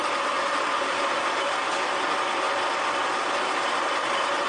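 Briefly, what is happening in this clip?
Milling machine running steadily, its involute gear cutter spinning while the teeth of a brass worm wheel are gashed: an even mechanical hum with a few steady tones.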